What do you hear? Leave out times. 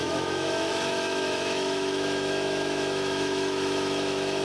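HKS 700T fuel-injected turbocharged aircraft engine running at around 2,500–2,900 rpm during a magneto check. Its note dips briefly a few times.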